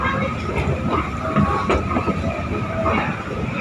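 Escalator running: a steady mechanical rumble and clatter from the moving steps, with a couple of sharp clicks about one and a half seconds in.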